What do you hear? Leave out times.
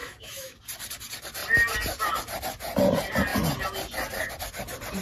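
Paintbrush scrubbing watercolour paint across paper, a scratchy rubbing in many short strokes.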